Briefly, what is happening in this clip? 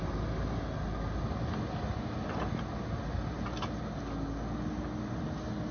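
JCB backhoe loader's diesel engine running steadily, its pitch wavering slightly, with a few sharp knocks and clatters.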